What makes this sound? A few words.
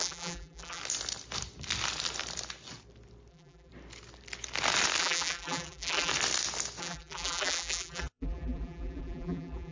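slime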